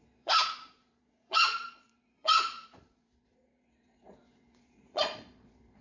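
Small dog barking sharply: three high barks about a second apart, then a faint yip and one more bark near the end.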